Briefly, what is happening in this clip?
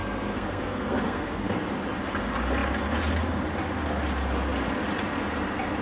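Heavy demolition machinery working: the steady din of diesel excavators and a tracked mobile crusher.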